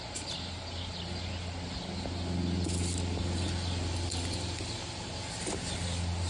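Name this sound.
engine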